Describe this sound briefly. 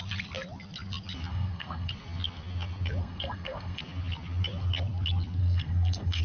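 Musky flaptail topwater lure being retrieved across calm water.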